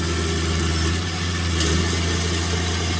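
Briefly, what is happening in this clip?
Heavy-equipment diesel engine running steadily.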